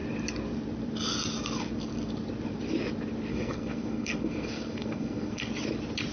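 A person quietly chewing food with the mouth closed, with faint crunches and mouth clicks now and then over a faint steady hum.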